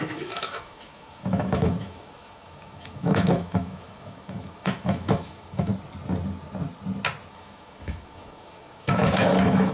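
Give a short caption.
Plastic K'nex parts being handled and fitted together: scattered sharp clicks and short scraping rustles as a long flexible rod is slid through the connectors, with light knocks on a wooden tabletop.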